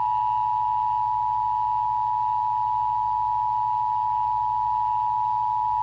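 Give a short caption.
Emergency Broadcast System Attention Signal: two steady tones sounding together, held at an even level without a break. It is the alert tone of an EBS test.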